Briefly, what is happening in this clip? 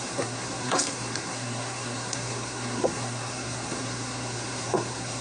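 Light, sharp taps of a paintbrush's handle end, dipped into a puddle of paint on the worktable and dabbed onto a painted gourd.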